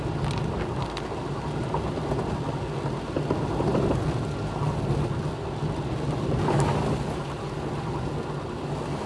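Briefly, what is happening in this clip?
Heavy rain drumming on a car's roof and windshield, heard from inside the cabin over the steady low hum of the car moving on a wet road. A few short knocks stand out now and then.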